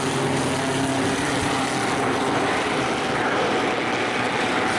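Several race car engines running together, a steady, loud, overlapping engine drone.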